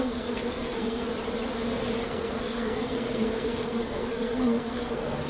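Many honeybees of the small Omani strain buzzing around an opened wooden hive: a steady, even drone whose pitch wavers slightly.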